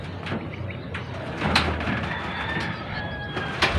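Corrugated roofing sheets handled by hand: a few light knocks, then a loud bang near the end as a sheet is pressed or dropped into place. Faint bird calls in the background.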